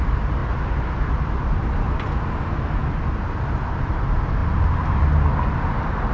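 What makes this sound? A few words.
car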